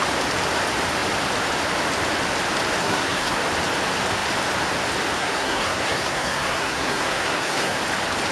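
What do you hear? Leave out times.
Heavy rain falling steadily on corrugated roof sheets, an even rushing patter.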